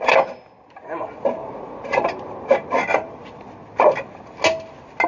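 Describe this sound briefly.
Metal parts scraping, rubbing and clinking from hand work on a military truck's rear wedge-brake assembly, in irregular strokes with several sharp clinks that ring briefly.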